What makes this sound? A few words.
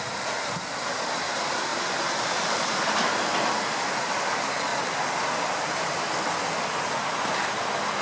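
ambient noise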